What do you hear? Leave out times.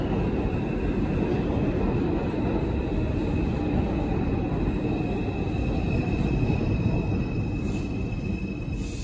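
New York City subway train of R142 cars rumbling into a station and slowing to a stop, with a steady high wheel squeal over the rumble.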